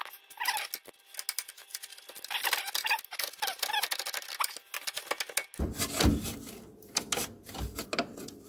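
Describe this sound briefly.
Steel steering sector gear and its mounting on a White Outdoor lawn tractor being worked by hand to check its play.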